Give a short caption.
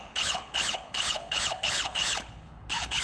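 Milwaukee M18 Fuel cordless drill boring out a rivet.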